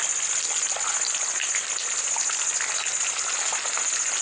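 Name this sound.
frying food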